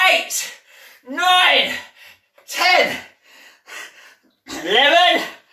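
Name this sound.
man's voice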